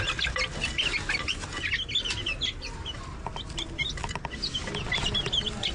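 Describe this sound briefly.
A small flock of domestic hens clucking, with many short high calls, as they crowd round a bowl of chopped spinach and feed.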